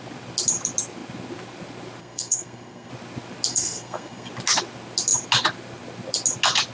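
Computer mouse clicking: faint, sharp clicks at irregular intervals, some in quick pairs or threes.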